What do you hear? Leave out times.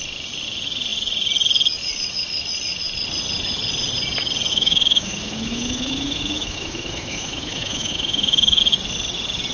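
Night insects, crickets, chirping in a steady repeating pattern.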